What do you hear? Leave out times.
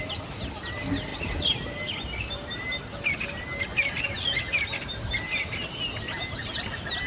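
A chorus of small birds chirping and singing, several voices overlapping.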